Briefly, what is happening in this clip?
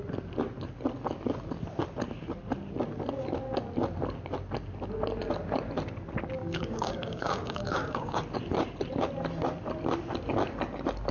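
Close-miked biting and chewing of a chicken zinger burger, a crispy fried chicken fillet in a soft bun.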